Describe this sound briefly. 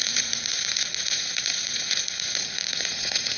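Stick-welding arc crackling and sizzling with rapid sharp pops as the rod burns onto steel plate.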